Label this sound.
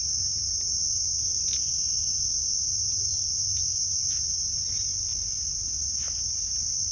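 insects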